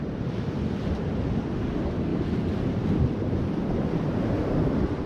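Whitewater rapids of the Páez River rushing steadily around an inflatable raft, growing a little louder, with wind buffeting the action camera's microphone.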